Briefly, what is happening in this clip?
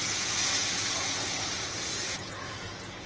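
Water poured from a cup into fried masala paste in hot mustard oil in a kadai, hissing and sizzling.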